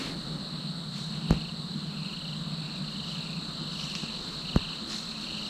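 Night insects trilling steadily, with a second, lower insect chirp repeating about twice a second. Two sharp snaps stand out, one about one and a half seconds in and one about four and a half seconds in.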